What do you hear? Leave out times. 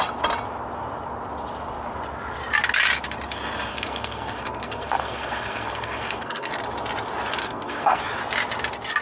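Aerosol spray paint can hissing in many short bursts, with a few longer sprays.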